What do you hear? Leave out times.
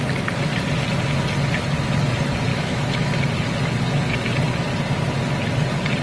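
Marinated steak frying in oil in a pan: a steady sizzle full of small pops and crackles, over a constant low hum.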